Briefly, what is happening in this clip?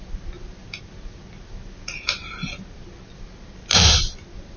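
Small clicks and handling noises from hands working the parts of an opened iPhone SE 2020 during a battery removal.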